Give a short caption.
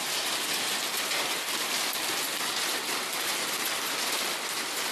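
Heavy hailstorm: pea-sized hailstones pelting the ground and hard surfaces in a steady dense clatter of countless small ticks.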